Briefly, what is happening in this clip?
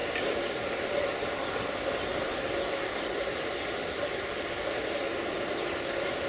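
Distant Sulzer-engined 060-DA diesel-electric locomotive running faintly and steadily as it approaches.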